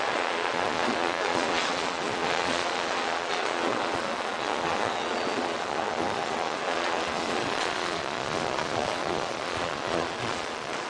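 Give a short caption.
Inside an R68 subway car running through the tunnel: a steady, loud rumble of wheels on rail with irregular clicks from the track.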